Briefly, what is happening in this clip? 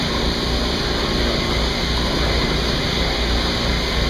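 E/One one-horsepower grinder pump running submerged in a water tank, a steady whir, its grinder working on a cotton T-shirt.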